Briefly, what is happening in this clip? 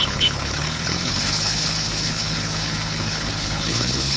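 Tractor engine running.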